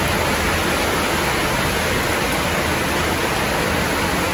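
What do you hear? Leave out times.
Heavy rain falling steadily, an even hiss with no change in strength.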